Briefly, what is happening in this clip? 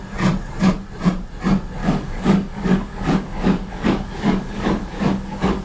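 Midland Railway 4F 0-6-0 steam locomotive 43924 pulling away from a station with a train of coaches, its chimney exhaust beating in a steady, regular rhythm under load.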